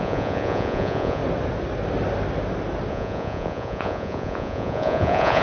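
Steady background murmur of a cricket-ground crowd. A single sharp crack of bat on ball comes about three and a half seconds in, and the crowd noise starts to swell into applause near the end.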